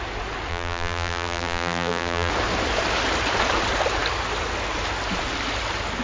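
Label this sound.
waves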